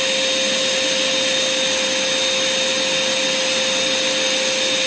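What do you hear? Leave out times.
Small portable carpet spot extractor's vacuum motor running steadily, an even rush of air with a constant whine, while its hand tool is drawn over the carpet.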